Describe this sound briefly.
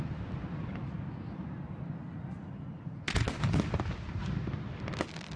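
Aerial firework shells bursting overhead in a long run of sharp bangs.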